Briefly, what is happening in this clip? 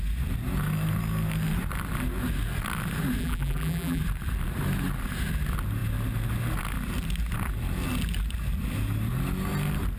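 Personal watercraft engine running at speed over choppy water.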